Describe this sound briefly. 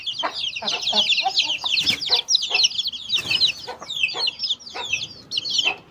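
Aseel chicks peeping nonstop in a dense chorus of short, high, falling calls.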